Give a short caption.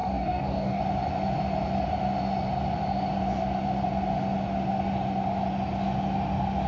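Warsaw Metro train running steadily, heard from inside the passenger car: a constant rumble with a steady low hum and a ringing tone above it.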